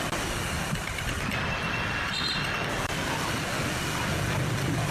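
A couple of light clicks of a steel bricklaying trowel against brick and mortar, over a steady low background rumble.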